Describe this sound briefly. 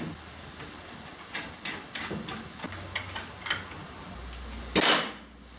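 Sharp clicks and knocks of an old circuit breaker and hand tools being handled on a workbench, with lighter ticks of a screwdriver working the breaker's terminal screws.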